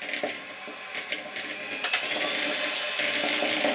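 Electric hand mixer running with a steady whine, its two beaters creaming soft butter in a plastic bowl, with a few sharp clicks.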